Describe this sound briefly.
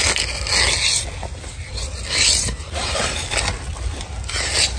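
A large knife scraping and slicing along a singhara catfish's backbone, separating the fillet from the bones in short passes, with a couple of sharp taps of the blade.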